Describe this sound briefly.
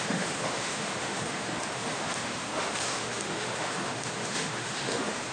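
Steady rain falling on an outdoor pool and its wet deck: an even hiss with many small sharp drop ticks.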